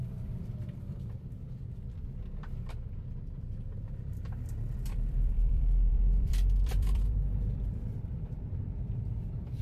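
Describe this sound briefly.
Car driving, a steady low rumble of engine and road.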